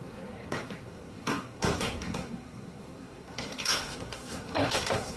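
Scattered knocks, then a denser run of clicking and clattering in the last two seconds, as a small chihuahua–maltese mix puppy moves about in its wire playpen, restless at being left alone.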